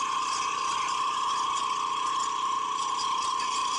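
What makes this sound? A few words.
tiller engine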